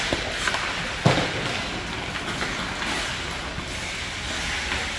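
Ice hockey play in an indoor rink: steady noise of skates on the ice and the rink, with a few light stick clicks and one sharp clack about a second in.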